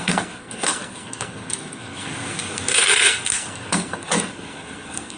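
Bubble wrap crinkling and a few light handling knocks, then packing tape pulled off a handheld tape dispenser in one loud, half-second rip about three seconds in.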